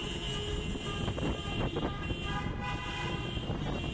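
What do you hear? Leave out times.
Car horns honking over and over from a convoy of cars and motorbikes, several horns sounding at once and overlapping, over the running of engines and traffic.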